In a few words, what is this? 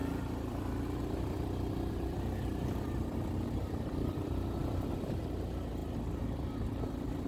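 ATV engine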